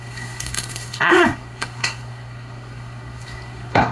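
Metal spoon clinking against a cereal bowl: a few light clicks, then two sharp taps in quick succession near the end. A man's short "ah!" about a second in.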